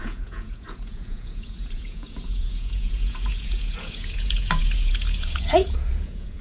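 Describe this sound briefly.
Carbonated water poured from a bottle into a stainless steel bowl, splashing and fizzing as the bubbles rise, with scattered small crackles.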